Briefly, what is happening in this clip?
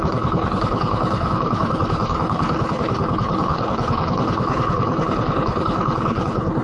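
Small fishing boat's engine running steadily at an even speed, a dense continuous chugging.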